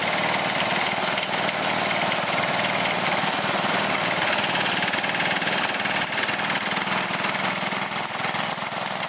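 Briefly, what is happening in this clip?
Sears Suburban garden tractor engine running steadily as the tractor drives along.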